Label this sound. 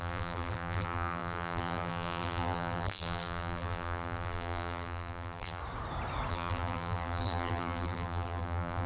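insect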